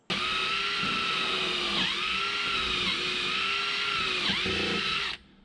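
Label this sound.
cordless drill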